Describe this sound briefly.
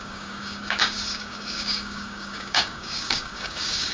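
Irregular clicks and taps of a Revell Goodyear blimp kit's plastic hull half being handled and pressed by hand, a few sharper knocks standing out, over a faint steady hum.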